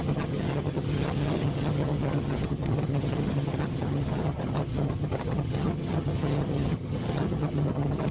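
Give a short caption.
Towing motorboat's engine droning steadily at speed, mixed with wind buffeting the microphone and the rush of the wake and spray.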